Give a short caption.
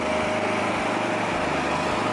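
A small engine running steadily over busy street noise.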